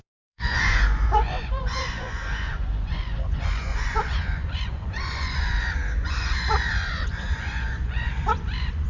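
Many birds calling over one another, with short sharp calls repeating throughout over a steady low background noise. The sound cuts out briefly just under half a second in.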